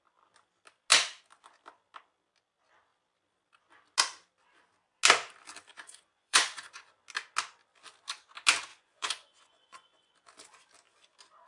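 Plastic snap clips of an Acer Aspire E15 laptop's keyboard panel popping loose as the panel is pried up off the base: a string of sharp, irregular clicks, five of them loud, with smaller clicks and rattles between.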